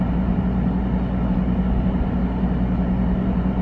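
Steady low hum with a faint hiss: the lecture room's background noise picked up by the classroom microphone.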